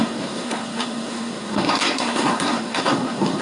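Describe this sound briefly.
Plastic LEGO bricks clicking and clattering as hands pick through loose pieces and snap them together, a scatter of small sharp clicks.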